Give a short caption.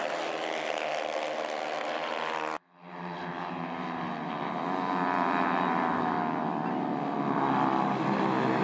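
A pack of 110 cc racing motorcycles running at high revs, their engine notes rising and falling in pitch as they accelerate and pass.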